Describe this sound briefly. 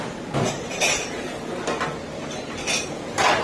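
Plates and metal serving utensils clattering at a canteen food counter: scattered clinks and knocks over a steady room din.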